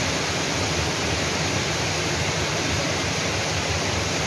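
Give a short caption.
Steady rain falling, an even hiss that holds at one level without letting up.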